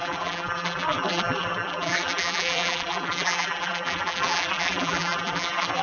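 Ice hockey game in an arena: indistinct spectator voices and shouts over a steady noisy din, with scrapes and slaps of skates and sticks on the ice.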